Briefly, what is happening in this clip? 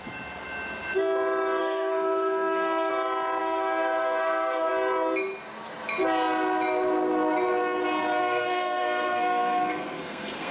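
A freight train rolling past, its wheels clicking in a steady rhythm, with a faint horn in the background.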